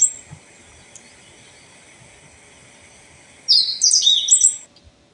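A bird chirping: a quick run of high, sweeping chirps at the start and another run about four seconds later, over a faint steady high hiss.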